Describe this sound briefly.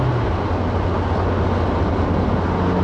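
Car engine and tyre noise on a snow-packed road, heard from inside the cabin while driving. The engine note rises and falls back several times over a steady road rumble.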